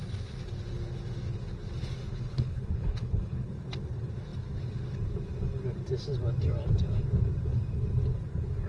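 Car cabin noise while driving: a steady low rumble of engine and tyres on the road, with a few faint clicks.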